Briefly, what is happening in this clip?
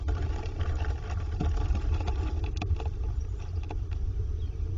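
Steady low rumble on the nest-box microphone.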